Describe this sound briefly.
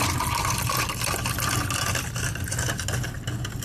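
Water poured from one plastic cup into another holding powdered drink mix while a plastic MRE spoon stirs it, with light rapid ticking and scraping of the spoon against the cup.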